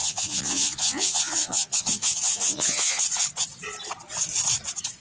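Sponge-tipped paint brush scrubbing paint onto paper in quick back-and-forth strokes, a rapid scratchy brushing that thins out about three and a half seconds in.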